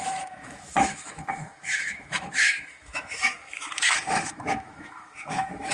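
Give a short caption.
Hand assembly of a dish antenna's mounting bracket: bolts, nuts and bracket parts clicking and rubbing against the dish.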